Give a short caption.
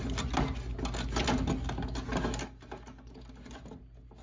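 Metal hex keys of a folding hex key set rattling and clicking as one key is turned in the reset lock of a Fire-Lite BG-10 pull station.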